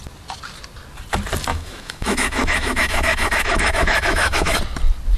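Silky Pocketboy folding pruning saw cutting through a dry branch, with a quick run of even back-and-forth rasping strokes from about two to four and a half seconds in, until the cut end breaks off.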